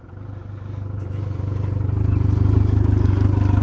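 Mercury 115 hp fuel-injected four-stroke outboard running on a flushing hose out of the water: a steady, low, pulsing engine drone that grows louder over the first two seconds, then holds.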